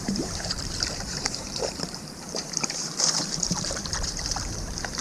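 Creek water running steadily, with scattered splashes as a hooked brook trout thrashes and is scooped into a landing net.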